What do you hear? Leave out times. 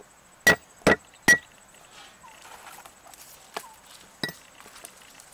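Steel cleaver chopping on a wooden stump block.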